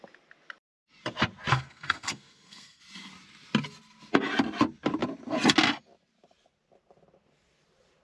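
Irregular knocking and scraping of plastic parts being handled as a camper van's cupboard and the cap over its fresh-water tank are opened. The noise is busiest for the first six seconds, then gives way to a few faint ticks.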